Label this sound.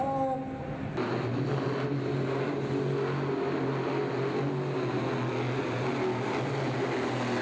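tractor engine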